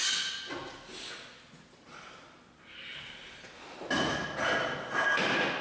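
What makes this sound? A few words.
weight plates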